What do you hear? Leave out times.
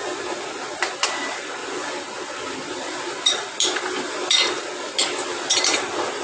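A plastic spoon clicking against a glass bowl while mixing raw mutton liver pieces with vinegar: a few scattered sharp clicks.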